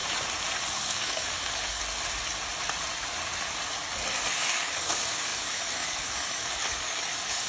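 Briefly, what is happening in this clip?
Beef liver pieces frying in vegetable oil in a Staub enamelled cast-iron braiser: a steady, hissing sizzle.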